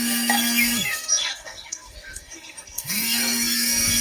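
A small electric motor spins up, runs at a steady whine for about a second and spins down, twice, about three seconds apart. Birds chirp between the runs.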